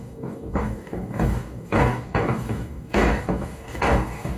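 Bread dough being mixed by hand in a glass bowl: three sharp knocks on the glass, the first about two seconds in and then about a second apart, with quieter irregular mixing sounds in between.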